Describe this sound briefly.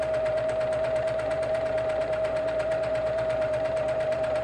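Old Kenmore electric sewing machine stitching a seam.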